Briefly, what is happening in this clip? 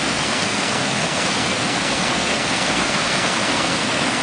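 Whitewater of a swollen torrent pounding over rocks below a waterfall.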